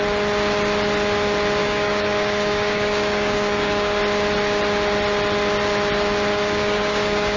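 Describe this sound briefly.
RCTimer 5010 630KV brushless outrunner motor and propeller of an FPV delta-wing plane running at a steady speed, heard from on board: a constant droning hum with several overtones over a steady hiss of rushing air.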